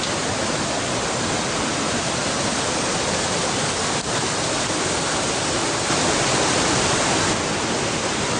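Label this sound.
stream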